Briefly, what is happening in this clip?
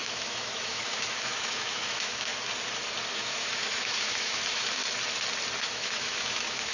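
Diced raw chicken sizzling in hot oil in a frying pan: a steady hiss that starts suddenly as the first pieces hit the pan, with scattered pops and crackles as more pieces are dropped in.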